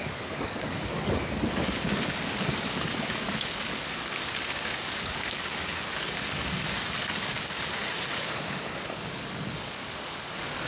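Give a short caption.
Heavy rain falling with rolling thunder.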